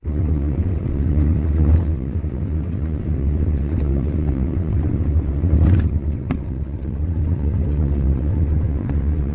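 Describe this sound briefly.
Car driving at motorway speed, heard from inside the cabin: a steady low rumble of road and engine noise.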